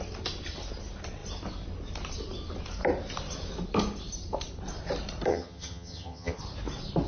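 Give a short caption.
Sounds of people eating a meal: irregular short clicks and smacks, with a few louder ones scattered through.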